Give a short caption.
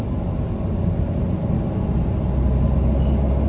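Car driving on a city street, engine and road rumble heard from inside the cabin.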